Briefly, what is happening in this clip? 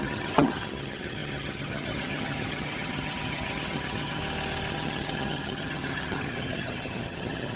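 Ford Ranger 3.2 TDCi five-cylinder diesel engine idling steadily.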